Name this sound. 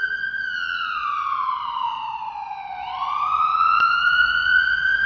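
siren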